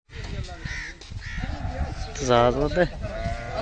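A sheep bleats once, a wavering call about two and a half seconds in, over a low rumble and men's voices.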